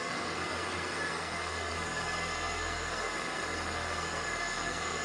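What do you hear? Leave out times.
Heat gun running steadily: a whirring fan and rush of hot air with a faint high whine, warming the screen adhesive.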